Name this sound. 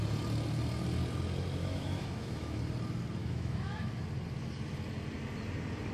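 vehicle engine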